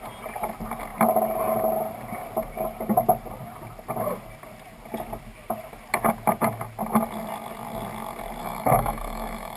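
A Dufour 45e sailing yacht under way: a steady rush of water and wind. Over it come scattered clicks and knocks of deck gear as the crew work the winches and lines, with a quick run of clicks around five and a half to six and a half seconds in and a sharp knock, the loudest sound, about eight and a half seconds in.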